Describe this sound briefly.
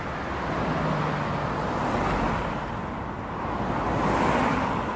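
Distant city traffic noise.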